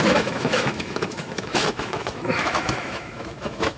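Cardboard kit boxes being handled: a parts box lifted out of a larger box and turned over, with scattered light taps, scrapes and rustles of cardboard.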